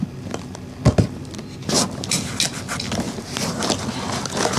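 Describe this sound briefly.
Paper and cardboard being torn and crumpled as a shipping label is taken off a cardboard box.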